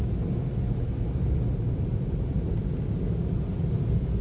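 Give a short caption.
Sonny's car wash tunnel dryer blowers running, a loud steady rumbling rush heard from inside the car.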